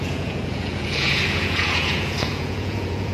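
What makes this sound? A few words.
pump motor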